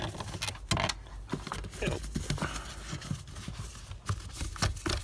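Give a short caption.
Irregular clicks, knocks, scrapes and light rattles of hands undoing the hand-tightened screws of the boot-floor engine cover and handling the panel.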